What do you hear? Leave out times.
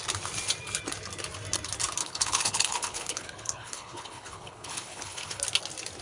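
Snack wrappers crinkling and people chewing.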